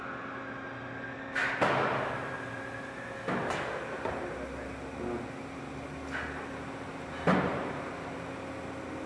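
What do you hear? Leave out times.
Oven cavity production line machinery running: a steady machine hum under irregular clanks and knocks, about eight in all.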